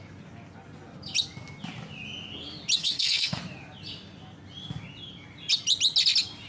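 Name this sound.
magpie-robin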